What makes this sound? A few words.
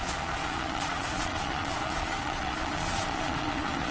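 vehicle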